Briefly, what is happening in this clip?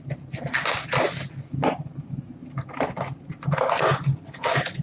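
Hands tearing open a small sealed cardboard box of hockey trading cards and its wrapper: a string of short, irregular scratchy tearing and crinkling sounds over a faint steady hum.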